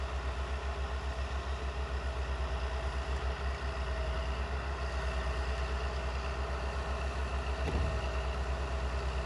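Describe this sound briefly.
Two Massey Ferguson tractors, an 8130 and a 3080, running steadily under load as they pull ploughs, growing gradually louder as they approach. A few sharp knocks stand out.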